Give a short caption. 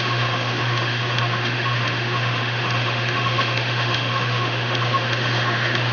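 N scale model train running past on its track: the steady whir of the locomotive's small electric motor and gearing, with light clicking from the wheels on the rails, over a steady low hum.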